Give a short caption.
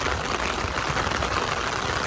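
Steady rain falling, a dense even patter with a low rumble underneath.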